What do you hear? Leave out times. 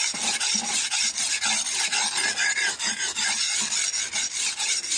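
A steel cleaver blade being sharpened on a whetstone: rapid back-and-forth scraping strokes of steel on stone.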